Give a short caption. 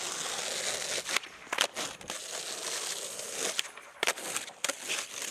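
Skateboard wheels rolling on rough asphalt with a steady grinding hum. Many sharp clacks of the board popping and landing during flip tricks are scattered throughout.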